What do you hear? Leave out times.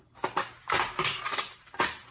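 Hand tool prying and scraping at the steel plate that holds the seal inside a .50 cal ammo can lid.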